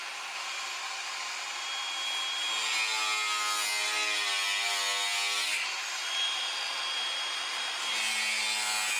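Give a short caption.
Cordless Makita angle grinder with a thin cut-off disc, running the whole time and cutting notches into aluminum composite panel. It is loud throughout. A steady high whine alternates with five or so stretches where the pitch drops and wavers as the disc cuts into the panel.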